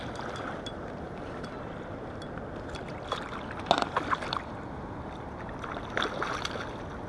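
A hooked asp thrashing at the water's surface beside the bank: a quick run of sharp splashes about three and a half seconds in and a shorter one about two seconds later, over steady wind noise on the microphone.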